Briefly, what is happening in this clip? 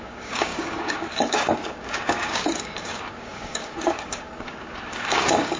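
Metal pocket watch chain handled on a wooden tabletop: irregular light clinks and rattles of the links with short scraping rustles, in scattered bunches with brief pauses between.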